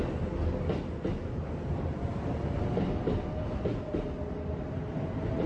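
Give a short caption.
Kintetsu 1620 series electric train pulling out and passing close by as it gathers speed. Its wheels clack over the rail joints in quick pairs, several times over, above a steady running noise and whine.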